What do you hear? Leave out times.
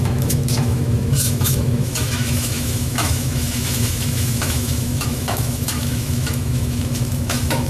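Fried rice sizzling on a hot steel teppanyaki griddle while a metal spatula and fork scrape and tap against the plate, giving a scatter of sharp clicks over the steady sizzle, with a low hum underneath.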